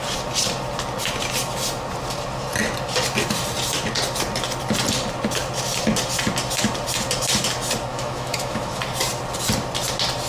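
Carbon fiber drone frame arm being hand-sanded with fine 2000-grit sandpaper: quick, irregular scratchy rubbing strokes, the last fine smoothing pass around the repaired edge. A low steady hum runs underneath.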